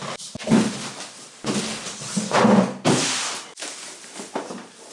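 Unpacking noises: a few dull thumps from a large cardboard box and its polystyrene insert being handled, with plastic wrapping rustling, loudest about two to three seconds in.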